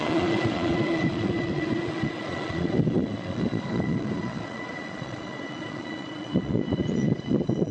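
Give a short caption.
Electric train running past.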